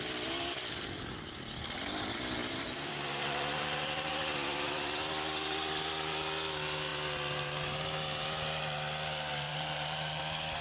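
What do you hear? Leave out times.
Gas stick edger's small engine running near full throttle as its blade cuts grass along a concrete edge.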